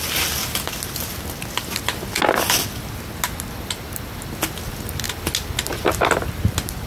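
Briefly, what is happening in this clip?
Knife cutting carrots on a small cutting board: irregular sharp knocks of the blade through the carrot onto the board, a few of them louder.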